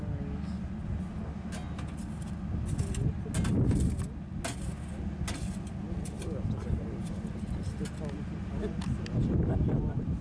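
Wind buffeting the microphone in a low, steady rumble, with people talking in the background and a few light clicks, most around three to six seconds in.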